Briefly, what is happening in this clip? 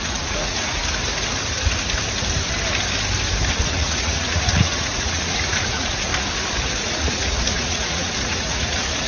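Steady hiss of water spraying and pattering onto wet concrete, with a faint murmur of voices.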